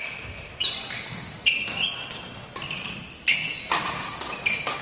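Badminton play on a hardwood gym court: sharp racket-on-shuttlecock hits and shoe squeaks on the wooden floor, about one every second, echoing in a large hall.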